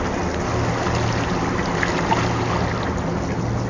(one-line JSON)
{"title": "tondatei.de: burkheim am rhein, schifffahrt - burkheim am rhein, schifffahrt", "date": "2010-04-06 23:16:00", "description": "schiffe, rhein, wasser, fahhrrad, wellen, plätschern", "latitude": "48.10", "longitude": "7.58", "altitude": "184", "timezone": "Europe/Berlin"}